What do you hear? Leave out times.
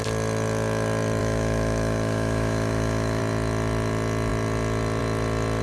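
Vacuum pump of an ASV-320D nozzle-type commercial vacuum sealer running steadily with a hum, pulling the air out of an embossed vacuum bag around pieces of meat.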